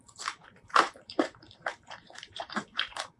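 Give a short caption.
Close-miked chewing and crunching of mouthfuls of spicy shrimp salad with rice and raw vegetables, eaten by hand. An irregular run of sharp crunches.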